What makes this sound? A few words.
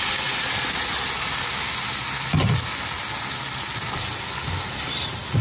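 frying food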